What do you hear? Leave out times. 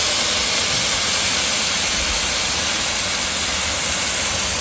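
Lamb burger patties sizzling on a hot steel flat-top griddle just after flipping.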